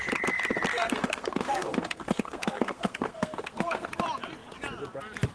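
Referee's whistle blown in one long steady blast of about a second and a half, signalling a try in a rugby match. Around it are touchline voices and irregular sharp clicks, with one sharp thump just before the end.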